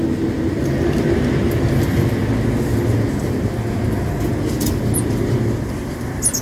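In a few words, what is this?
engine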